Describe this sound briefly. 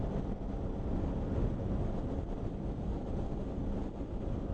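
Yamaha MT-15's 155 cc single-cylinder engine under way.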